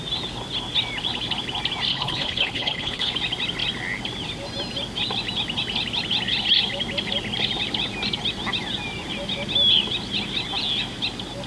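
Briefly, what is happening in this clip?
Several wild birds in African bush calling and chirping.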